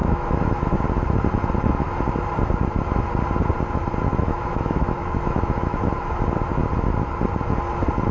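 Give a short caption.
Steady hiss and low hum of an open mission-control audio loop, with no call on it yet.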